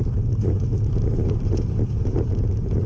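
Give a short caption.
Wind rushing over the microphone of a camera on a moving road bike: a loud, steady low rumble with no breaks.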